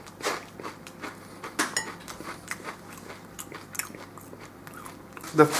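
A person chewing Walkers Pops popped potato crisps: a string of short, sharp crunches at an irregular pace, one bite after another.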